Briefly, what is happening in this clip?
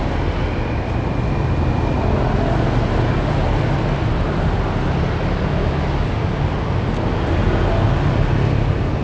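Steady street traffic: motorbikes and cars passing on the road, with a continuous low rumble.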